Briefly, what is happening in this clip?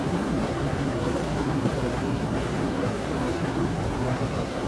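Whirlpool bath bubbling: its jets churn the water in a steady rush.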